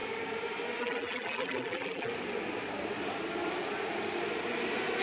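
A field of micro sprint race cars' engines running together around an indoor dirt oval, a loud, steady, echoing drone with engine pitches rising and falling as the cars circle.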